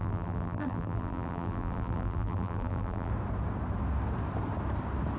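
Steady outdoor background noise: a low, irregular rumble with a hiss above it and no distinct events.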